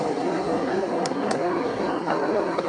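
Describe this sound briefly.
Butane crème brûlée torch being lit: a faint click.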